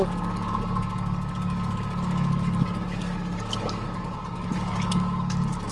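Boat's outboard motor running steadily at trolling speed, with a few faint ticks over it.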